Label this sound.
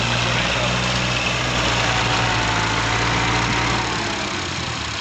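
diesel engine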